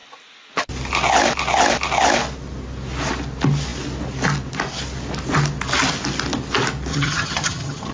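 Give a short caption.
A few scattered sharp clicks.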